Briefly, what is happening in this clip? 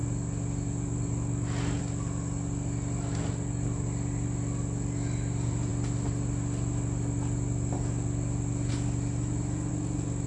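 Steady low electrical-sounding hum with a thin, constant high whine above it, and a few faint soft rustles of fabric being handled and folded.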